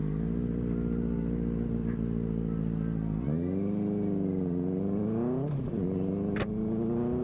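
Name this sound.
motorcycle engine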